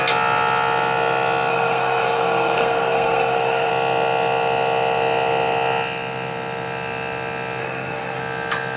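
Small electric air pump of an automatic upper-arm blood pressure monitor (Vive BPM) inflating the cuff: a steady buzz that starts suddenly, gets quieter about five and a half seconds in and cuts off abruptly near the end.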